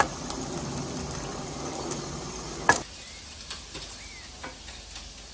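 Sliced onions frying in a non-stick pan, stirred with a wooden spatula: a low sizzle and scraping with the spatula clicking against the pan, the loudest click about three seconds in. After that the sound drops to a quieter background with a few faint taps.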